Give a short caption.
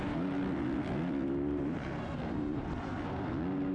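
Onboard sound of a Honda 450cc four-stroke motocross bike at race pace, recorded close up from a camera on the bike. The engine revs up and drops back again and again as it shifts gears and goes over jumps.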